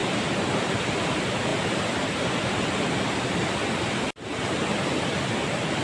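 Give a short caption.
Waterfall plunging into a rock pool: a loud, steady rush of falling water.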